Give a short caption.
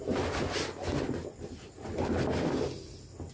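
Inflatable chair being deflated: its plastic skin is squeezed and folded by hand, rubbing and crinkling irregularly.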